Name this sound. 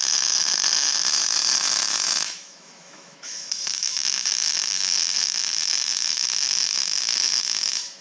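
MIG welder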